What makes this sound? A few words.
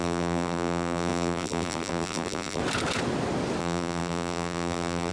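rushing noise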